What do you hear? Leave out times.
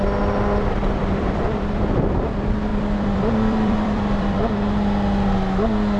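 Kawasaki Ninja ZX10R inline-four engine running steadily under way.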